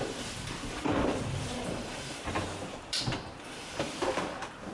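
Knocks, bumps and clicks of firefighters handling a door and their gear at a doorway, with a heavy thump about a second in and a sharp click about three seconds in.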